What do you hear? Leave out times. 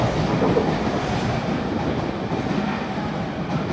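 Kawasaki–CSR Qingdao Sifang C151A electric metro train pulling away and accelerating: its traction motors whine, rising steadily in pitch as it gathers speed, while the wheels click over rail joints.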